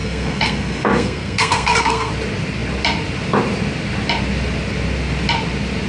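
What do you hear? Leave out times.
Hose-fed hydraulic crimping tool pressing a connector onto a 300 mm² single-core copper cable conductor. Sharp metallic clicks and clinks come at irregular intervals over a steady low hum.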